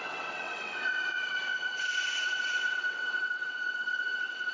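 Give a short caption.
Kintetsu electric commuter train braking to a stop: its motor whine falls in pitch.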